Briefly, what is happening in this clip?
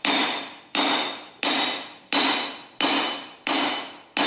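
Hand hammer striking the head of a handled punch held in red-hot steel on a swage block, driving it through to open the eye.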